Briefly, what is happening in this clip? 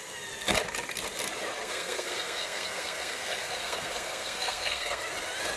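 Power drill boring through the fibreglass roof panel, the motor running steadily under load with the bit rasping through the material.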